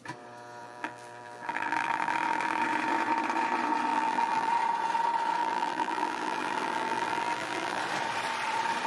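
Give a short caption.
Marx tinplate toy electric train, freshly repaired, running along the track past the listener: a steady high motor whine over the rattle of metal wheels on tinplate rails.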